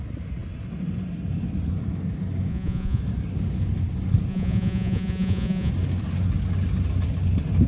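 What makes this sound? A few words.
combine harvester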